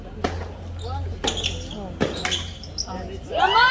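Tennis ball struck by rackets in a doubles rally: a serve about half a second in, then a few quick return and volley shots. Near the end, spectators shout and cheer as the point is won.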